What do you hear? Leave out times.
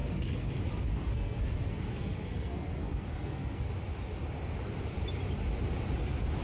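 Wind on an outdoor microphone: an uneven low rumble that rises and falls in gusts.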